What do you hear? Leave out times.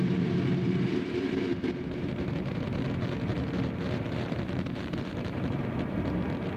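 Harsh noise drone from ambient tracks run through a chain of guitar effects pedals into a Boss RC-505 looper: a loud, dense, crackling wash of distorted noise.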